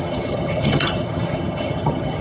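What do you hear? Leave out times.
A wooden ruler and a craft knife handled on a plastic cutting mat.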